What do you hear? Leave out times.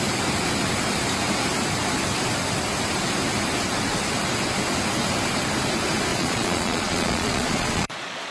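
Rushing floodwater, a steady even rush of water noise.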